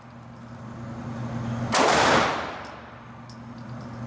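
A single pistol shot about two seconds in: a sharp crack with a short echoing tail off the concrete-block walls of an indoor range.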